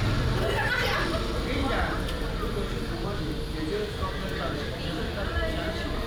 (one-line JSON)
{"title": "金崙, 台東縣太麻里鄉 - In the tribal main street", "date": "2018-04-05 19:27:00", "description": "In the tribal main street, Many people go back to the tribe for consecutive holidays, Paiwan people", "latitude": "22.53", "longitude": "120.96", "altitude": "44", "timezone": "Asia/Taipei"}